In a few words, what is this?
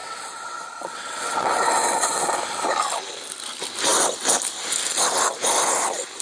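hose nozzle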